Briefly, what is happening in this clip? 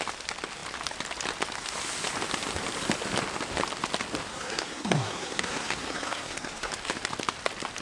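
Heavy rain falling steadily, with a dense spatter of individual drops striking close by.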